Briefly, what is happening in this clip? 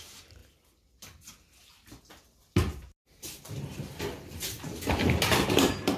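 Frog calling.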